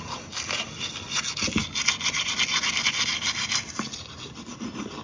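Toothbrush scrubbing teeth through toothpaste foam in quick, repeated back-and-forth strokes.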